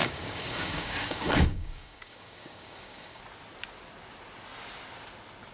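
Front passenger door of a 2013 Kia Soul pulled shut with one solid thump about one and a half seconds in, after a sharp click. The outside background then drops away to the hush of the sealed cabin, with one faint tick later.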